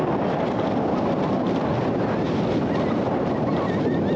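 Loud, steady rush of wind buffeting the microphone of a rider on a moving roller coaster, with faint cries near the end.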